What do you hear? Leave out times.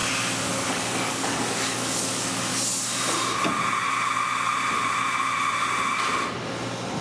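Mitsui Seiki HU63A horizontal machining center running under power.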